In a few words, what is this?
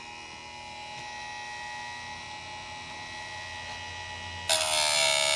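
chainsaw sharpener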